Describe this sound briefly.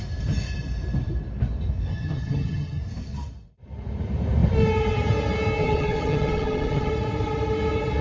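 Express train running at speed, heard from on board: a dense rumble and rattle from the coach.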